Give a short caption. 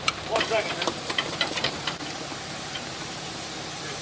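Vehicle engine idling steadily.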